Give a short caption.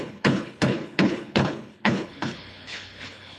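Hammer tapping on car body metal, bodywork on the MG Midget's panel. Scattered knocks.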